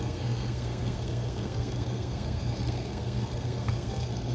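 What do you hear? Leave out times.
Soft, steady sizzle of thinly sliced flank steak cooking in soy sauce and water in a nonstick frying pan, over a low steady hum, with a few faint clicks.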